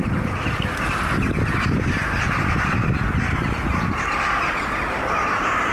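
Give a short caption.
A large flock of crows calling at their roost.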